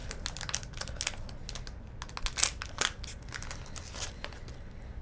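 Clear plastic candy wrapper crinkling and rustling in quick irregular crackles as a candy is unwrapped, dying away about four and a half seconds in.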